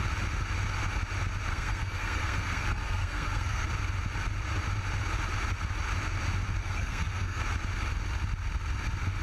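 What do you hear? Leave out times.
Motorcycle riding at a steady road speed, heard from a helmet-mounted camera: a constant low drone under a steady rushing noise, with no changes in speed.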